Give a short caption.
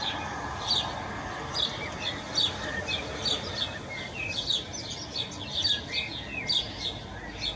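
Egyptian goose gosling peeping.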